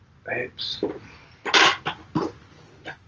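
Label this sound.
voice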